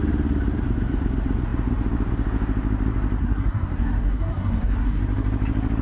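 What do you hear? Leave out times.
Yamaha YZF-R6 motorcycle's 600 cc inline-four engine running at a fairly steady note.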